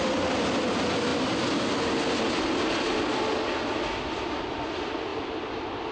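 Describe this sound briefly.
Boeing 747-8F freighter's four GE GEnx-2B67 turbofans at approach power as the jet comes in low to land.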